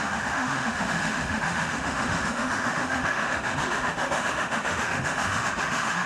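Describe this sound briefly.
Two steam tank locomotives hauling a long train of open goods wagons, a steady running noise of engines and wagons on the rails that grows gradually louder as the train approaches.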